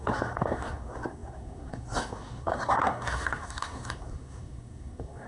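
Pages of a hardcover picture book being turned and then smoothed flat by hand: soft paper rustles and light taps in two short clusters, about half a second in and again around two and a half to three and a half seconds in.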